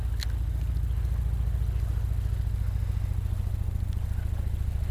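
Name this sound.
engine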